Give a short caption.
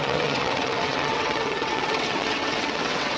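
A steady engine drone under a rushing noise.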